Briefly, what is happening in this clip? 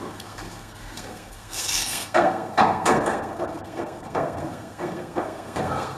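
Scattered knocks and clanks of metal grill parts and a hand tool being handled and fitted during grill assembly.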